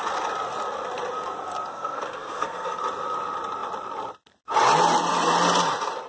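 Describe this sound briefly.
Twin Kyosho Le Mans 360 brushed electric motors of an RC boat running under power, a steady whining buzz mixed with water noise.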